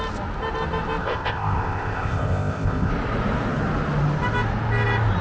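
Vehicle horns honking over traffic noise: short repeated beeps, and two longer low horn blasts of about a second each, one near the middle and one near the end.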